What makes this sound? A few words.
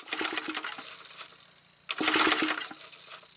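pull starter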